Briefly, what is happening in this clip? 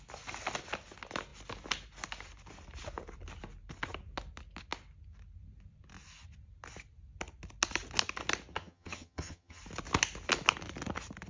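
Paper being torn and crinkled by hand as a homemade paper blind bag is ripped open, in irregular rasping tears with a short lull early on.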